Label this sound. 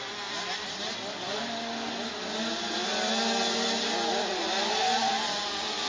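race kart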